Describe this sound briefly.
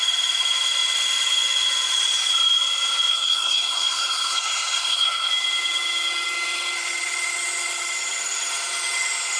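A bandsaw cutting a small wooden block, with a steady high whine over the sawing noise.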